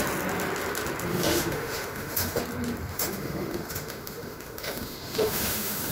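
Whole fish grilling in a wire grill basket over coals: a faint, fading sizzle with scattered pops and crackles, four or five of them sharper than the rest.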